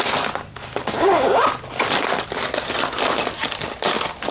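Clear plastic zip pouch crinkling and rustling as it is handled and pushed back into a hanging makeup case, in short irregular crackles.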